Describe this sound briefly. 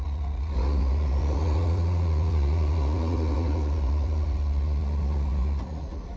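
Dump truck engine running loud and low, heard from inside the cab while driving.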